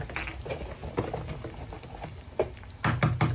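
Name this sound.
frying pan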